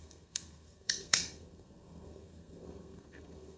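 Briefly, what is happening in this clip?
Folding knife being opened and closed by hand.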